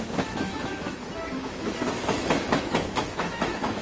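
Train running with its wheels clicking over the track joints, a steady rumble with a quick run of clicks in the second half.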